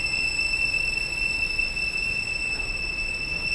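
Violin holding one very high, thin note, quiet and steady.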